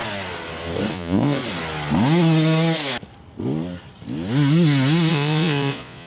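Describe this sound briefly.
Fuel-injected 300cc two-stroke engine of a KTM 300 XC-W dirt bike being ridden hard off-road, its pitch climbing and falling back again and again as the throttle is worked.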